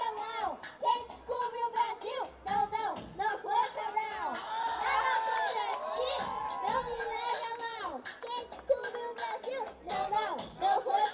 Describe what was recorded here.
Gravação de campo da paisagem sonora do show de crianças (Mc Maqueen e Mc Cafezinho) durante a manifestação intitulada "Ato da Jornada Lula Livre". Feito com o gravador Tascam DR40, em um ambiente aberto, não controlável, com dezenas de pessoas.